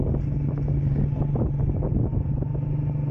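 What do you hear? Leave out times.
Small motorcycle engine running at a steady cruising speed, heard from the rider's seat, with frequent knocks and rattles from the bumpy road.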